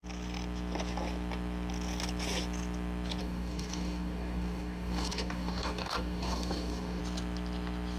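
Steady electrical hum with a few faint, light paper rustles and taps as paper is handled and trimmed; the most distinct rustle comes about five and a half seconds in.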